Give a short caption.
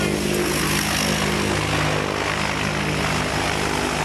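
Small propeller plane's engine running with a steady, droning hum.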